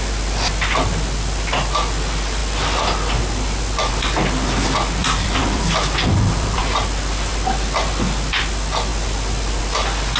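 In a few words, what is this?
lathe chuck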